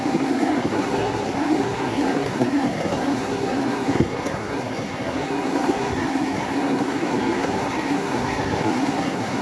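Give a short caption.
Motorodillo, a homemade rail cart powered by a motorcycle engine, running along the railway track: a steady engine drone mixed with the rolling noise of its wheels on the rails, with a few brief knocks.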